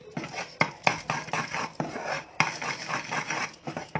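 Steel spoon stirring thick, frothy cooked jaggery in a metal kadhai, scraping and knocking against the pan in quick, irregular strokes, about three a second, as baking powder is mixed in.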